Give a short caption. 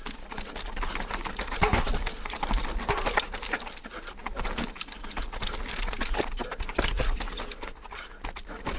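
Downhill mountain bike ridden fast over a rough trail, heard from an on-board camera: wind buffeting the microphone along with a constant clatter and knocking of the bike over bumps and roots.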